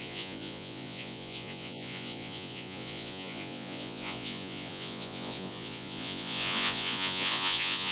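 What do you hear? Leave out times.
Jiffy Pop foil pan heating on a stove burner.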